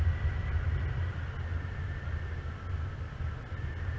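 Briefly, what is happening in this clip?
Wind rushing over the microphone in paraglider flight: a steady low buffeting rumble that rises and falls in gusts, with faint thin high tones held underneath.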